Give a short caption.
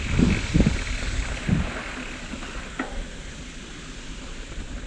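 Mountain bike riding on a dirt trail.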